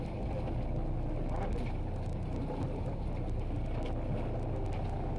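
Sport-fishing boat's engine running with a steady, loud low rumble.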